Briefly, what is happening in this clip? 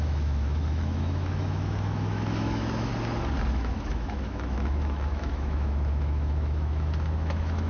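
1991 Chevrolet Camaro Z28's 5.0-litre V8 heard from inside the cabin while driving: a steady low engine drone with road noise.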